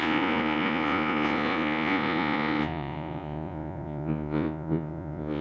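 Stainless electric kettle heating water with a loud, steady rushing hiss and a sharp click just after the start. About two and a half seconds in it cuts off abruptly, leaving a quieter steady hum with a few light knocks.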